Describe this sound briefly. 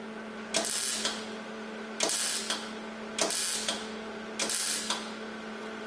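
MIG welder tack-welding a steel patch panel into a rusted-out truck fender.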